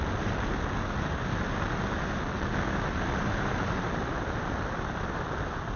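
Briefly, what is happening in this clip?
Onboard sound of a large RC model airplane flying touch-and-goes: its engine running under heavy wind rush on the microphone.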